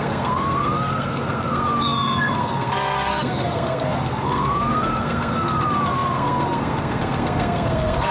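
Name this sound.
siren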